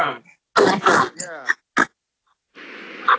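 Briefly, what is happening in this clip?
A voice over a live-stream call, breaking up into short fragments as the connection drops out.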